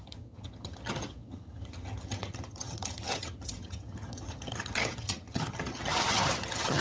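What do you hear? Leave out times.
Foil wrappers of Oreo cookie packs crinkling and crumpling as they are handled and peeled open, in irregular bursts with short pauses between.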